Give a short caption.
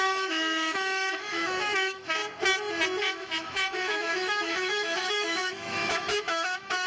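Truck air horns sounding over and over.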